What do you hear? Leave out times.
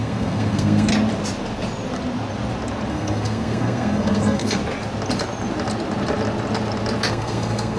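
Nissan Space Runner city bus running in traffic, heard from inside the cabin: its engine drone rises and falls in pitch as the bus speeds up and eases off.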